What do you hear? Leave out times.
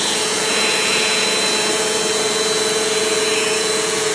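Vacuum cleaner running with a steady motor whine over a rushing air noise.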